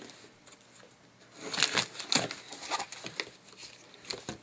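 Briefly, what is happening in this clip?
Pocket knife blade slicing through packing tape on a cardboard box, a series of short scraping, tearing strokes with rustling of the cardboard.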